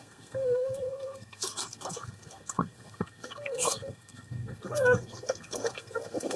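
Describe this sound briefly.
American Hairless Terrier eating from a hand-held bowl: wet chewing and crunching over straw rustling.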